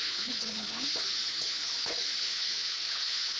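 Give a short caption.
Jujube (boroi) pieces frying in hot oil in a metal kadai, sizzling steadily as a metal spatula stirs them, with a few sharp knocks of the spatula against the pan.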